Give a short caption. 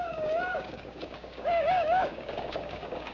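Mounted raiders' warbling war whoops, two short wavering cries.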